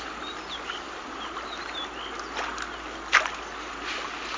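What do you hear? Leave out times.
Shallow river water trickling and sloshing as river gravel is washed by hand in a round sieve for gems.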